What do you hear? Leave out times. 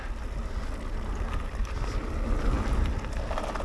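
Mountain bike riding fast down a dirt forest trail: wind rushing over the microphone over a steady rumble of tyres on the ground.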